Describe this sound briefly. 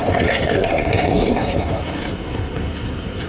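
Syrian hamster's paws tapping quickly and steadily on the cork running surface of a Trixie wooden exercise wheel, which turns almost silently on its ball bearing.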